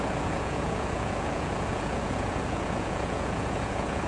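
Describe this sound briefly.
A truck's diesel engine idling steadily, most likely a parked fire engine.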